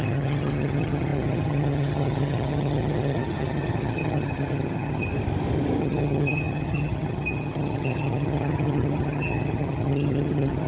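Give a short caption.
Motorcycle engine running while riding in slow traffic.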